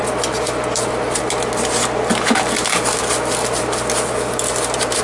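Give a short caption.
Aluminium foil crinkling in faint, irregular crackles as fingers press and smooth it tightly around an object.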